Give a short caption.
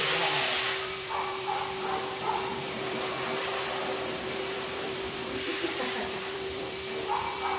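A running machine's steady hum with an even hiss.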